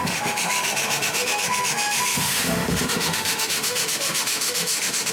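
Sandpaper worked by hand with the fingertips over carved wooden leaf ornament, in quick back-and-forth scratchy strokes, several a second.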